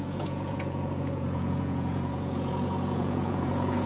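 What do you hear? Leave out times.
Diesel engines of a JCB 3DX backhoe loader and a John Deere tractor running steadily.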